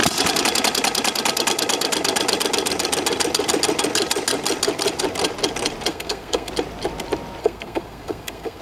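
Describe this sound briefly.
Small Stuart Little Major hit-and-miss engine running.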